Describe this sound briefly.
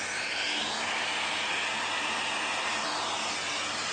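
Miele canister vacuum cleaner running steadily, its rushing suction noise sweeping up and down in pitch now and then as the nozzle is moved about.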